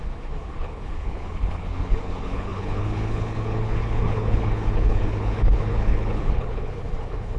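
Motorbike engine pulling up a steep dirt road. Its steady note comes up out of the rumble about one and a half seconds in and drops away near the end, with wind buffeting the microphone throughout.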